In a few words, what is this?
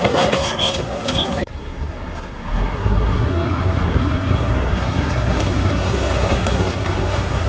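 dump truck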